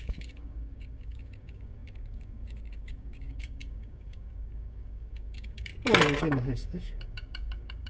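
Light metallic clicks and clinks from a chainsaw spark plug being handled against small steel hand tools: a flat blade and a spark plug wrench. Near the end the clicks turn into a quick, even run of about six a second.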